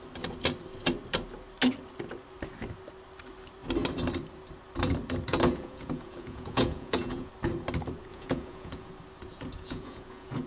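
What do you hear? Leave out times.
Irregular small clicks, taps and scrapes of a hex screwdriver and metal parts as screws are undone from a small cooling fan and the light-source heatsink inside a resin printer, over a steady low hum.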